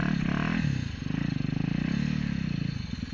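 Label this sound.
dirt bike engine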